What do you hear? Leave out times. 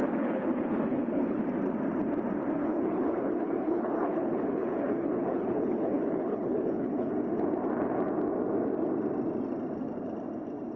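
Jet engines of a close formation of MiG-29 and Su-27 fighters flying past.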